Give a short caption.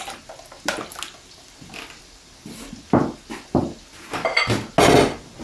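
Dishes and utensils being handled on a kitchen counter: scattered, irregular clinks and knocks of bowls and utensils set down and moved.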